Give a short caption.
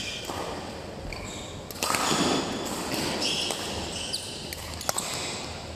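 Badminton rallies: rackets hitting the shuttlecock with sharp strokes, and court shoes squeaking on the floor between shots.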